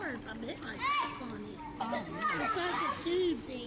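Indistinct children's voices calling and shouting around a swimming pool, with a loud high-pitched shout about a second in, over a steady low hum.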